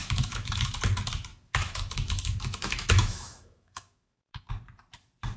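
Typing on a computer keyboard: quick runs of key clicks, thinning to a few scattered clicks in the last two seconds.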